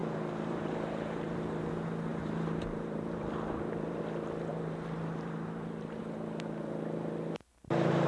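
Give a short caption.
Motorboat engine running steadily, with wind noise over the microphone.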